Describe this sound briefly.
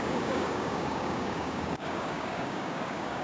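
Ocean surf breaking and washing up the beach.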